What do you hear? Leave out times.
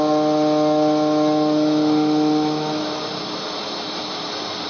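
DIY CNC router's spindle and end mill milling a pocket in aluminium plate: a steady, pitched cutting whine over a hiss.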